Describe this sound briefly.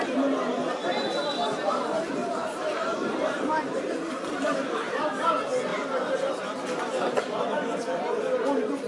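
Many people talking over one another at once: a steady hubbub of chatter with no single voice standing out.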